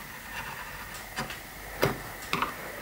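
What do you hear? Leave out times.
A knife blade paring shavings from the hollowed-out birch burl, heard as a faint, irregular series of short scraping cuts and ticks.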